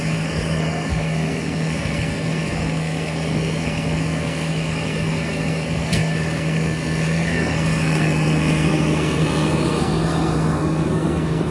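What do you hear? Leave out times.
Tractor engine running steadily under load as it pushes through snow drifts with a front blade.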